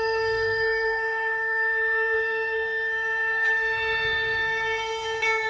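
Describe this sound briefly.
Civil-defence air-raid siren sounding one steady held tone.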